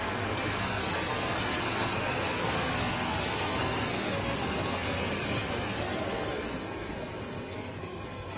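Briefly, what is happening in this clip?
Sanco SHM 11025R CNC horizontal boring mill running.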